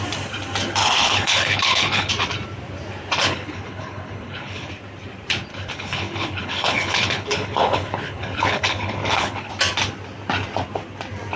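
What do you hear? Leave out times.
Ceiling fan parts being handled during assembly.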